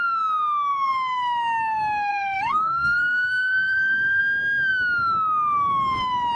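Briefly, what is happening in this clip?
Fire department emergency vehicle siren on wail.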